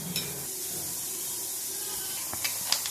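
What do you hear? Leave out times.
A few light metal clicks as the steel puttu tube is handled.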